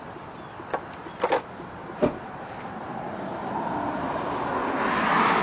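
A car passing on the road, its tyre and engine noise swelling steadily from about halfway through and loudest near the end. Before it, a few light clicks.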